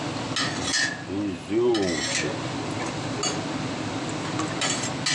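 Kitchen utensils knocking and clinking against dishes and pots, about five sharp clinks with a short wavering scrape partway through, over a steady low hum.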